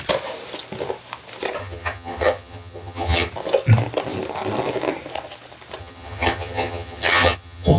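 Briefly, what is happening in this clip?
Cardboard food box being pried open by hand: scattered quiet crinkles, taps and tearing of the paperboard and its tabs.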